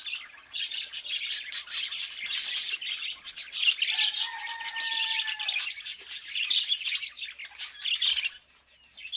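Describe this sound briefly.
A flock of budgerigars chattering and chirping in quick, busy bursts.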